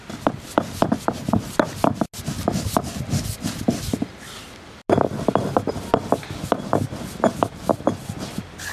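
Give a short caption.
Fennel seeds being crushed with a stone roller on a flat grinding stone.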